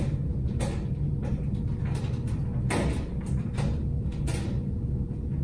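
Scattered soft clicks and rustles of electrical wires and connectors being handled inside a metal light fixture, over a steady low hum.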